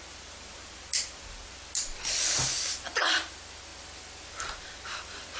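Two sharp clicks about a second apart from the knob of a portable gas burner, then a short hiss, then a loud, short breathy burst.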